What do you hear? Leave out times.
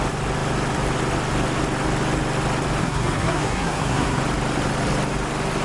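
Engine running steadily at a constant speed on a water-based fuel mixture, which its makers claim is 99% water.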